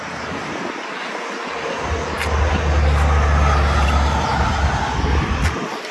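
A vehicle passing on a highway, swelling about two seconds in and fading near the end, over a heavy low rumble of wind buffeting the microphone.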